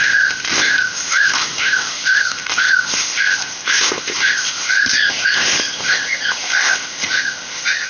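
A short animal call repeated steadily, a little more than twice a second, with scattered sharp clicks and knocks.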